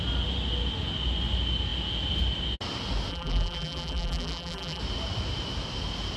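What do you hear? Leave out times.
Cabin noise of the Honolulu Skyline driverless train car running along its elevated track.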